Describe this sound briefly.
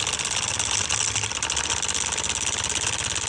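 Homemade solenoid engine running: the coil's plunger and contact switch clicking so fast they make a dense mechanical rattle as the flywheel spins.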